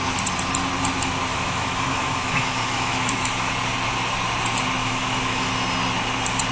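Steady low machine hum, like a computer fan, with a few sharp mouse clicks, mostly in quick pairs.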